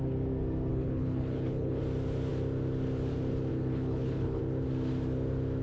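Boat motor running steadily at speed under way, with a steady engine drone, then cutting off suddenly near the end.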